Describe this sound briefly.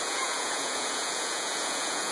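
Ruby Falls, an underground waterfall in a cave, pouring steadily into its pool as an even rush of falling water.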